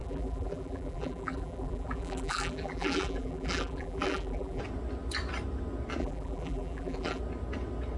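Close-miked chewing of food: irregular soft wet smacks and clicks of the mouth, a few louder ones between about two and four seconds in, over a steady low hum.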